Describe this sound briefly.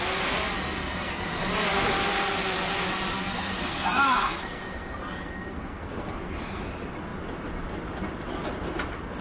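Road noise and wind rush from a pickup truck driving along a road, heard from the open truck bed.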